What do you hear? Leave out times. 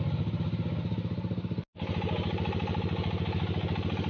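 Single-cylinder diesel engine of a homemade ledok dump truck running steadily as the loaded truck drives along, a low engine note with a diesel clatter.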